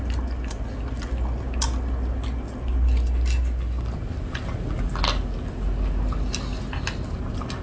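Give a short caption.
Small dogs (Shih Tzus) chewing dry food from their bowls: scattered, irregular crunches and clicks, over a low steady hum.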